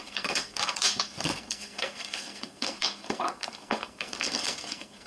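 Stiff clear plastic blister packaging crinkling and clicking as it is handled and flexed, a string of irregular sharp cracks and crackles, the loudest about half a second in and near the end.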